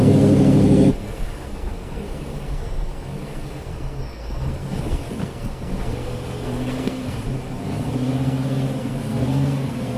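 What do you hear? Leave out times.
Rock-crawler buggy's engine running under load as it climbs over boulders, the revs rising and falling in short bursts.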